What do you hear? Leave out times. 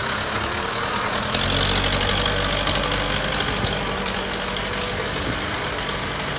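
JCB backhoe loader's diesel engine working, its revs rising and falling as the front loader bucket pushes earth and debris.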